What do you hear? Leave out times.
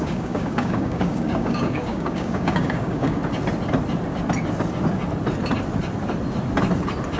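A narrow-gauge train hauled by a Hudswell Clarke 0-6-0 pannier tank steam locomotive runs past. Its wheels click over the rail joints under a steady rumble.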